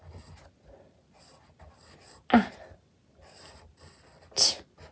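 Pencil writing on paper in an exercise book: faint scratching strokes. Two short, louder breathy sounds come about two and a half and four and a half seconds in.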